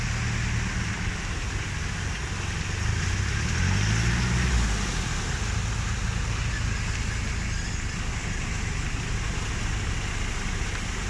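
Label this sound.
car engine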